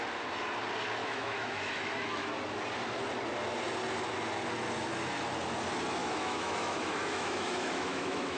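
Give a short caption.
Dirt-track stock car engines racing around the oval: a loud, continuous engine noise from several cars, swelling and easing as they pass.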